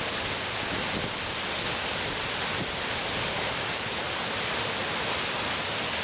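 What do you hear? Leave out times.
Storm floodwater pouring over a lake spillway: a loud, steady rush of falling, churning water, the high flow coming from 4 to 5 inches of rain in a day.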